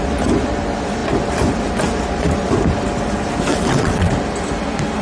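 Tools knocking and clinking as a hand rummages through a packed Veto Pro Pac tool bag: irregular light knocks, with several close together about four seconds in. A steady hum runs underneath.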